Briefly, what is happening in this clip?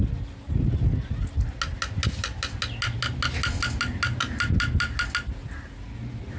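Metal spoon stirring a clear slime mixture in a glass dish, scraping and clicking against the glass in quick runs of strokes, over a low rumble.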